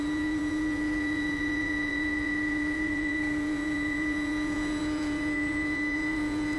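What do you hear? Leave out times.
Billet induction heating furnace running: a steady low electrical hum with a high-pitched whine above it that creeps slightly higher in pitch.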